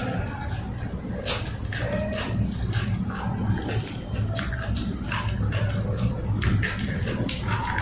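Rice and curry being eaten by hand: irregular wet, sticky squelches and clicks as fingers work the curry-soaked rice, with two sharper clicks about a second and a half and three seconds in.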